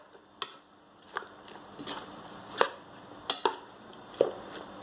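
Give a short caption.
Metal spoon stirring sliced crisp eggplant and chili paste in a stainless steel bowl.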